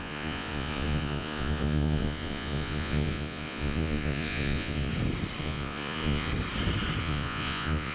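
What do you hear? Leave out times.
Boeing 737 jet engines running at low taxi thrust.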